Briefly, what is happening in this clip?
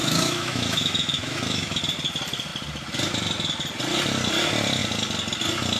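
Honda CG Titan motorcycle's single-cylinder four-stroke engine revving up and down under load while the bike is stuck in a rocky creek bed, working to climb free.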